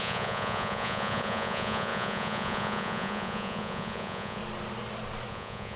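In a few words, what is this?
fan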